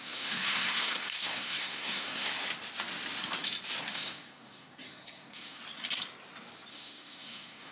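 Hanger hooks clicking and scraping on a metal clothing rail as a quilted jacket is hung up, with the fabric rustling. A sharp click about a second in is the loudest sound. It is followed by quieter rustling and a few light clicks as an empty plastic hanger is pulled off the rack.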